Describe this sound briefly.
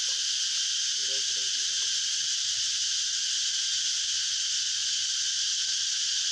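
A steady, unbroken insect chorus, high-pitched and layered in several bands, holding at one level throughout. Faint scattered low sounds sit underneath.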